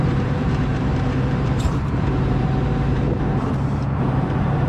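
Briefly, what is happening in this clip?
Farm tractor engine running as it drives the feed mixer wagon through the muddy cattle lot.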